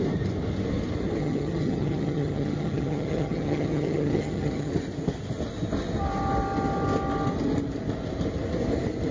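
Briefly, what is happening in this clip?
Blue ICF passenger coaches of an Indian Railways express running past at speed.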